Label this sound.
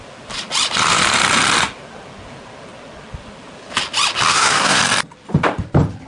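drill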